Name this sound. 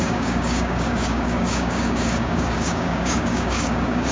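paintbrush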